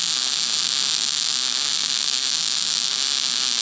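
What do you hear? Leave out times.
Lincoln Weld-Pak 180HD wire-feed welder laying a fill pass on one-inch steel with .035 wire.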